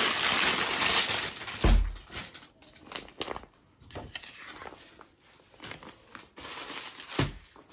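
Plastic packaging of a suit set rustling and crinkling as the fabric is unpacked and handled. A heavy thump comes about one and a half seconds in, and a softer one near the end.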